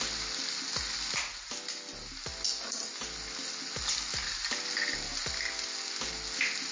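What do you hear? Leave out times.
Onion and tomato sizzling in butter in a frying pan while eggs are cracked into it, with a few sharp clicks of eggshells breaking.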